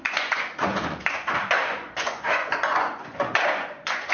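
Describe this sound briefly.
A group doing a cup rhythm.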